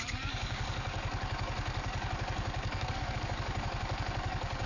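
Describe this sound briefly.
Yamaha Exciter 155 VVA's single-cylinder engine idling while the bike stands still.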